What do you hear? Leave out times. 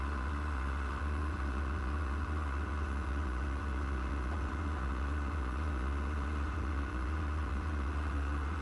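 The diesel engine of a 2004 Ditch Witch JT2720 All Terrain horizontal directional drill running steadily at an unchanging speed.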